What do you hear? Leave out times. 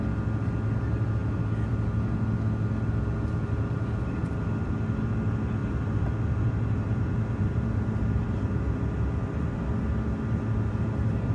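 Steady cabin noise of a Bombardier CRJ-200 in its climb after takeoff: the drone of the jet's engines.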